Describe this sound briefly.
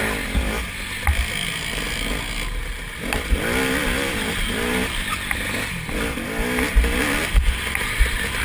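Dirt bike engine revving up and down as it is ridden hard over a rough trail, with frequent thumps and rattles as the bike hits bumps.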